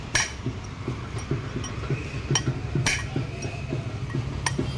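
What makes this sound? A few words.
hammer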